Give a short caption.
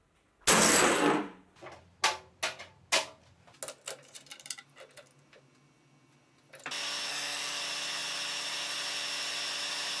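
A small machined steel ring dropped onto a steel bench strikes with a ringing clang and rattles to rest in a few quick, fading knocks.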